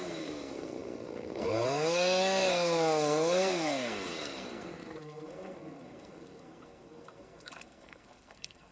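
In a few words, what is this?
chainsaw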